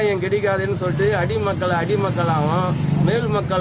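A man speaking continuously in Tamil, over a steady low background hum.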